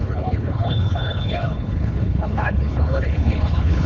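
Auto-rickshaw engine running with a steady low rumble, with people's voices talking over it.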